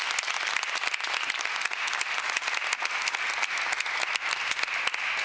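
Audience applauding, dense steady clapping from a crowd.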